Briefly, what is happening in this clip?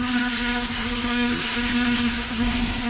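Onboard sound of a DJI Flame Wheel multirotor's brushless motors and propellers: a loud, steady, pitched hum.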